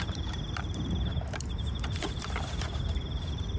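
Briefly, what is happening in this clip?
Noodle soup poured from a pot into an aluminium foil tray.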